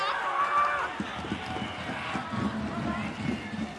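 Football stadium crowd: many supporters' voices singing and chanting together in a low mass of sound, following a goal.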